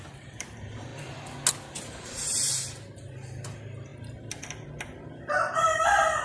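A rooster crowing near the end, one loud drawn-out call lasting about a second and a half. Before it, light clicks and a brief hiss of soldering work as a wire is soldered onto a potentiometer lug.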